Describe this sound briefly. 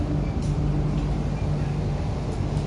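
Inside an MTR Kwun Tong Line Q-Train carriage under way: a steady low rumble of the train, with a humming tone that cuts out and comes back several times.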